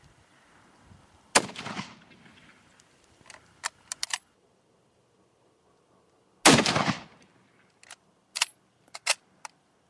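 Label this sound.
rifle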